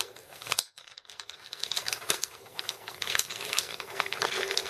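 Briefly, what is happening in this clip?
Plastic toy packaging crinkling and crackling as an action figure is worked out of it.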